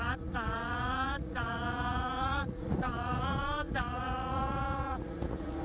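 Two-stroke engine of a Derbi 50 with an 88 cc Stage 6 kit, revving in pulses: the throttle is shut briefly about once a second and reopened, the pitch jumping up each time, with wind noise on the microphone.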